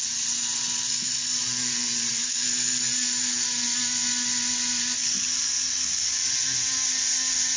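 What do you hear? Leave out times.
Dremel rotary tool running steadily with a sanding drum pressed against camphor laurel wood, a continuous whine with a hiss from the drum sanding the carving.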